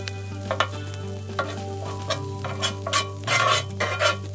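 Metal spatula scraping and scooping fried rice across the steel top of a Blackstone griddle, about seven short scrapes with a longer one about three and a half seconds in, over the sizzle of the rice frying.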